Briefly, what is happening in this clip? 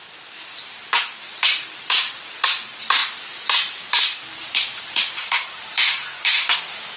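Thin wooden stakes being hammered into the ground.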